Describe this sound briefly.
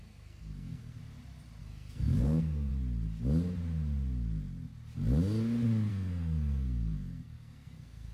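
Mazda MX-5 Miata ND's four-cylinder engine free-revving through an Agency Power catback exhaust with resonator and muffler, heard at the dual tailpipes. It gives six quick throttle blips in three groups, each a sharp rise in pitch that falls back to a steady idle.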